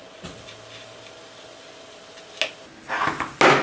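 Mostly quiet leather-trimming work with a faint tick early on; near the end a short rustle and then a sharp knock, the loudest sound, as the knife is set down on the cutting mat.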